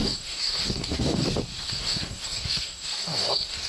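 A man's voice, low and indistinct, in a few short murmurs.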